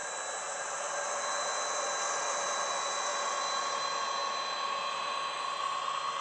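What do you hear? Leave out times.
Model-railway sound decoder (ESU LokSound HiFi) playing an ÖBB class 2016 diesel-electric locomotive's engine through a passive radiator speaker, running steadily under load with a high whine over the drone as the model passes.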